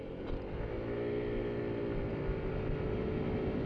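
Kymco Like 200i scooter's single-cylinder engine pulling away from a stop. Its note rises, then holds steady as the twist-and-go automatic transmission takes up speed, with wind noise building on the helmet microphone.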